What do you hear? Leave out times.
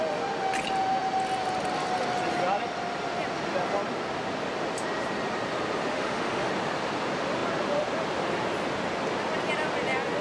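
Zipline trolley running down a steel cable.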